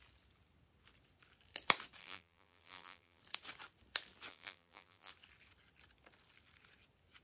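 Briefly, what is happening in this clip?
Glossy slime being squeezed and pulled apart by hand: sticky, wet crackling and popping in irregular bursts.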